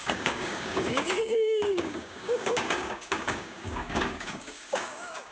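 Skateboard wheels rolling and clattering on a hollow plywood mini ramp, with repeated knocks of the board. A heavy low thud comes about three and a half seconds in as the rider falls onto the ramp. Voices yell and laugh over it.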